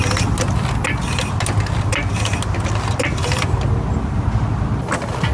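Hydraulic floor jack being pumped by its handle to lift a car: a sharp click at each stroke, the loudest about once a second with lighter clicks between, over a low steady hum.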